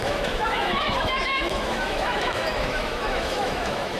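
Beach volleyball being struck by a player's hands: one sharp smack a little before the halfway point, with a high-pitched shout just before it over steady crowd chatter.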